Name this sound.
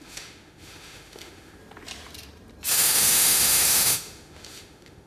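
spray can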